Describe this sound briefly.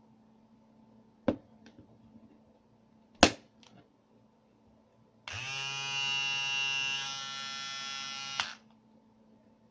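Kemei KM-680A grooming kit's handheld trimmer/shaver: a few sharp plastic clicks as it is handled and an attachment is fitted.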